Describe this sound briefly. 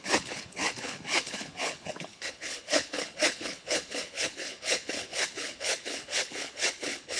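Bow saw cutting through a thin branch in quick, steady back-and-forth strokes.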